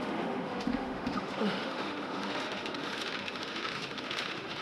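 Airplane passing over the building, a loud steady rush of jet noise, with a few light clinks from a glass of ice being stirred.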